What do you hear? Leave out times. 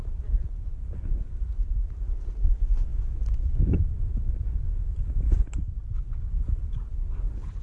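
Footsteps and rustling through dry brush and undergrowth on the move, with a steady low rumble of wind or handling on the microphone.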